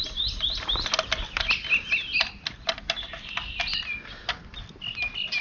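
Small birds chirping in quick repeated notes. Irregular light metallic clicks and taps run through the same stretch as the modified delivery valve holder is threaded into the P-pump.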